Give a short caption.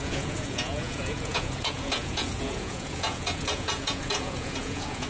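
Eggs sizzling steadily on a flat metal street-food griddle, with metal spatulas clinking against the griddle plate.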